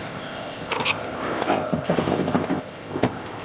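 Rustling, crackling handling noise from a kneeling hunter shifting on dry leaf litter and bringing his scoped rifle down from his shoulder, with two sharp clicks, one about half a second in and one near the end.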